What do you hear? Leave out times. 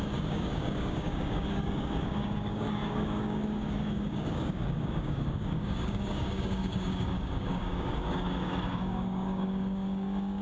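Renault Clio 172's 2.0-litre four-cylinder engine pulling hard around a race track, heard from inside the stripped cabin over loud road and wind noise. The engine note climbs and falls with throttle and gear changes.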